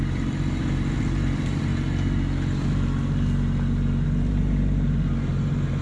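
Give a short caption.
A vehicle engine running steadily at a low speed.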